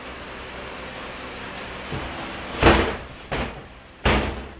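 A steady hiss of transmission fluid draining from the tipped case, then three heavy thuds, the first and loudest about three seconds in, as the 4R75E automatic transmission's aluminium case is rolled over and set down on the bench.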